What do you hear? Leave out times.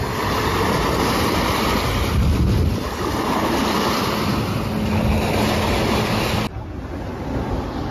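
Small sea waves washing over a rocky shoreline, the surf swelling and easing several times, with wind buffeting the microphone.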